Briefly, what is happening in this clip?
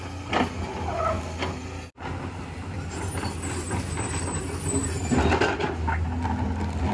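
JCB JS215 tracked excavator's diesel engine running steadily under load, with irregular knocks and scrapes as its steel bucket works against concrete and soil.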